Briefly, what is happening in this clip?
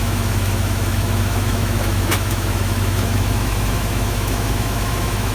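Ford pickup truck's engine idling steadily, with scattered light clicks as the snowplow's electrical plugs are unplugged at the front of the truck.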